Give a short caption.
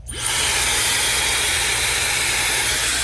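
Handheld hair dryer blowing air steadily down a round brush.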